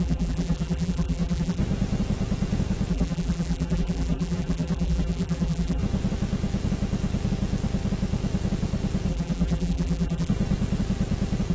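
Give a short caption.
Steady low buzz and hiss of a blank stretch of videotape playing back as static, with a faint constant high whine; it does not change at any point.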